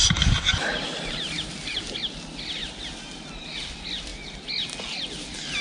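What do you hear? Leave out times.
Outdoor ambience of rustling and handling noise as hands and feet move through grass.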